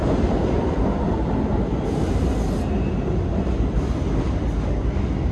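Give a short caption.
New York City subway 2 train of R142 cars pulling into the station and slowing along the platform, a steady rumble of wheels on rail that slowly fades as it brakes.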